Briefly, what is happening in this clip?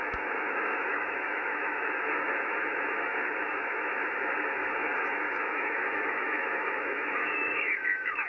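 Steady hiss of band noise and interference from an Icom IC-7300 receiving on the 80 m band in LSB, which the operator puts at about S6 on the S-meter.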